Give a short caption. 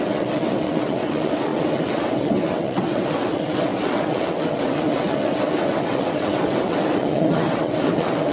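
Surform "cheese grater" file scraped back and forth by hand across body filler on a pickup's rear cab panel, a steady dry rasping with a few brief pauses. This is the rough shaping of freshly set filler, before block sanding.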